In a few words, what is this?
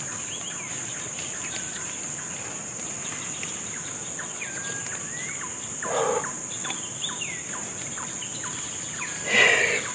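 insects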